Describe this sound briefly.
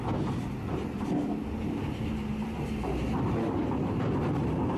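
Heavy diesel truck engine running hard under load as the truck drives onto a ferry.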